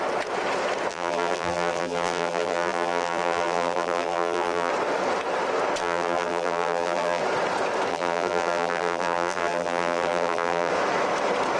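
Steady rushing road and wind noise from a car being driven at speed, heard from inside the car, with a few faint clicks.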